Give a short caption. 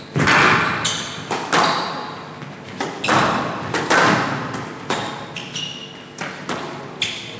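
A squash rally.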